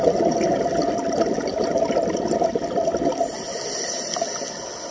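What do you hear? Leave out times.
Scuba breathing through a regulator heard underwater.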